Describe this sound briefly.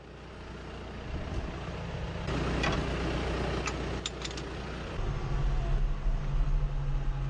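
John Deere tractor's diesel engine running steadily, with a few short knocks.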